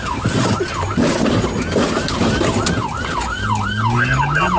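Police car siren on yelp, sweeping rapidly up and down about three to four times a second and strongest in the second half. Clattering noise and knocks fill the first half, and a low tone climbs in pitch near the end.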